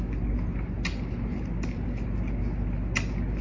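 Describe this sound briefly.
A person biting and chewing boiled corn on the cob: irregular sharp crunchy clicks of the bites and mouth sounds, scattered through, over a steady low hum.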